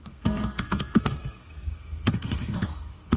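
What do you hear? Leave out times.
Typing on a computer keyboard.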